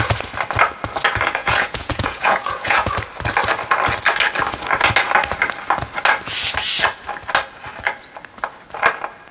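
Antlers of two young wild forest reindeer bulls clacking and rattling together as they spar in the rut, an irregular run of sharp knocks coming thick and fast and trailing off near the end.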